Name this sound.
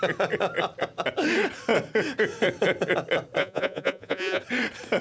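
laughter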